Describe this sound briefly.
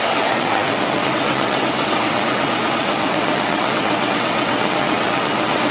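Studebaker 289 V8 running steadily on an engine dyno with no revving.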